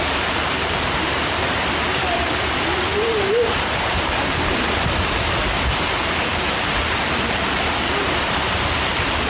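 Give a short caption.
Water of a mountain stream running steadily as an even rushing sound, with a few brief low thuds.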